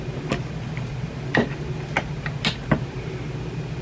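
Several sharp, separate clicks and taps, the two loudest about a second and a half and two and a half seconds in: the plastic lid latch and lids of a stainless steel triple slow cooker being handled and locked down.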